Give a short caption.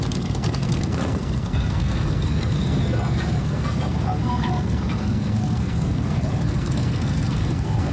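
Steady low rumble of motorcycle engines idling and rolling slowly past, continuous throughout, with people's voices faintly over it.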